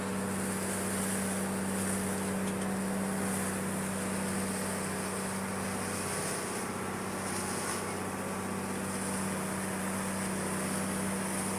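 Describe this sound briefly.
Engine of a motorized outrigger boat (bangka) running steadily under way, heard from aboard.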